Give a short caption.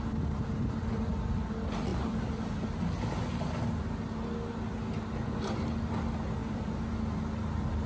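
Diesel engine of heavy earth-moving equipment running steadily with a low rumble, and a few sharp knocks along the way.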